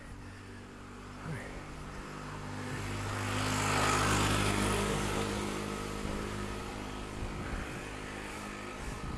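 A motor vehicle drives past, its engine growing louder to a peak about halfway through and then fading away.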